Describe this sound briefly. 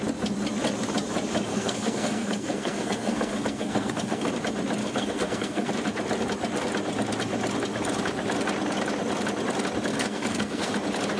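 Small narrow-gauge steam locomotive running along the track, heard from on board.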